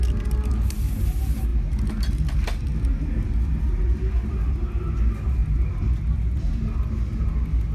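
A spray paint can hisses briefly about half a second in, over a steady low rumble. A few sharp clicks follow.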